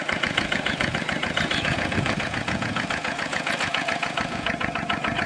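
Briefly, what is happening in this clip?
Kubota RT140 walking tractor's single-cylinder diesel engine chugging steadily as it pulls a plow through a flooded rice paddy.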